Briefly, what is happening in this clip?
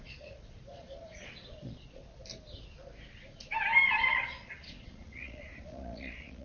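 Birds chirping in the background.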